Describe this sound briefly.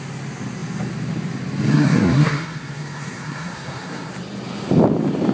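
Ducati 1199 Panigale S's L-twin engine revving.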